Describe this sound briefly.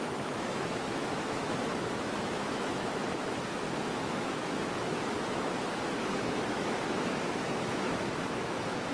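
Whitewater rushing over the boulders of river rapids, a steady, even rush of water that never lets up.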